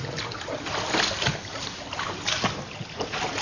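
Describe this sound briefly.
Feet treading water in a Kneipp water-treading basin.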